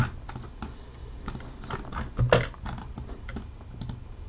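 Computer keyboard and mouse clicking at an irregular pace, about a dozen sharp clicks, two of them louder.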